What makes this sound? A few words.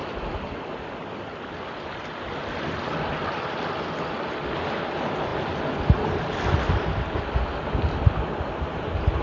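ocean waves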